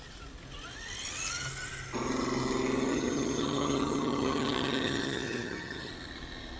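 Electric drive motors and geartrains of scale RC crawlers whining. First a rising whine, then a sudden switch to a louder steady hum that fades out about five and a half seconds in.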